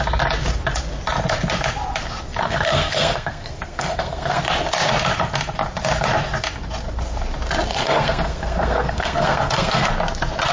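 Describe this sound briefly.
Crinkling and crackling of a stiff, aged model-truck tarp cover being peeled off a plastic cargo bed and crumpled by hand, with irregular small clicks and scrapes of handling.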